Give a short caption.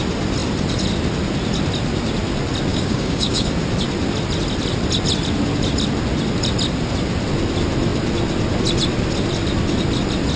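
Tree swallows chirping.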